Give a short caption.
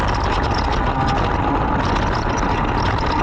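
Racing kart engine running hard and continuously, its pitch rising and falling gently as speed changes.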